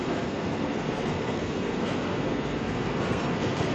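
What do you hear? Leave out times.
Running noise heard from inside a New York City subway car on an F local train moving between stations.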